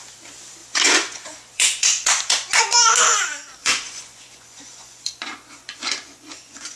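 Several quick claps and a baby's happy squealing laugh, among the knocks and clatter of plastic shape-sorter blocks.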